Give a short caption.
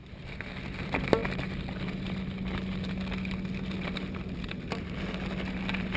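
Handmade front-wheel-drive recumbent trike rolling along a gravel trail.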